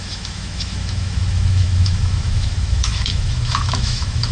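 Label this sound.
wire connectors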